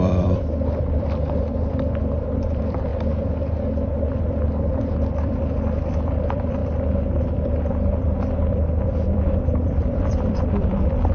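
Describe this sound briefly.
Car engine running at low speed, heard from inside the cabin as a steady low rumble with a constant hum.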